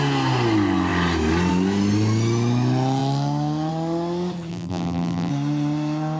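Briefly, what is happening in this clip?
BMW E36 rally car engine revving and accelerating.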